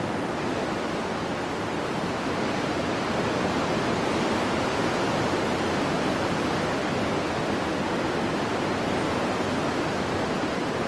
Soundscapes > Nature
garden strong wind ile callot
generlae ambiance of wnd in vegetation, big trees and shrubs.
field-recording, garden, gusts, nature, outside, trees, wind